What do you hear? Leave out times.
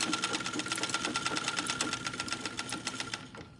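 Vintage Singer sewing machine running, winding thread onto a spool on its bobbin-winding attachment, with a fast rattling whir and a steady whine.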